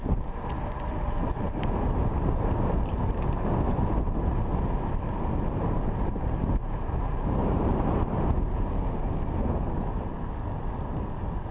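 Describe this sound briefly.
Steady wind buffeting the microphone of a chest-mounted camera on a moving bicycle, a loud low rumble mixed with the tyre noise of a 29er mountain bike rolling on tarmac.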